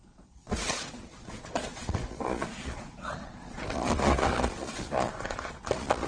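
Fingers scratching and prying at a small cardboard toy box to get it open: uneven scraping and rustling with a few small taps, starting about a second in.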